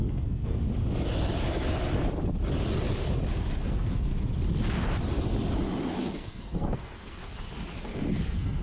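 Wind rushing over a camera microphone while snowboarding downhill, with the board's edge hissing and scraping on firm, packed snow in swells through the turns. The noise briefly eases about two-thirds of the way in.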